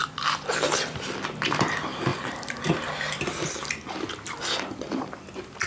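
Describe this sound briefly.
Close-miked chewing and biting as two people eat finger-millet dhido and chicken curry by hand: wet mouth sounds with many irregular sharp clicks.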